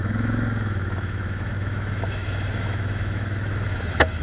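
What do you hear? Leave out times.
Adventure motorcycle engine running steadily while riding a dirt track.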